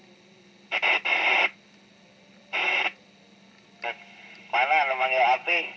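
Yaesu FT-1802 FM transceiver's speaker giving short bursts of hiss as the squelch opens on incoming signals, then a thin, band-limited voice coming in over the air near the end. The repaired receiver is working normally.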